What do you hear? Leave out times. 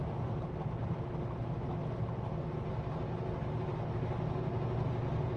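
Kenworth W900L semi truck driving at highway speed: a steady diesel engine drone under tyre and road noise.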